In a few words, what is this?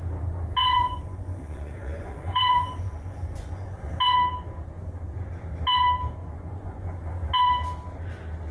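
elevator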